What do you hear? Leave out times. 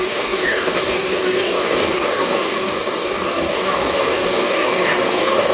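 Chicken curry simmering in an open pressure cooker on the stove, a steady soft bubbling and hiss as the chicken cooks down in its masala before water is added.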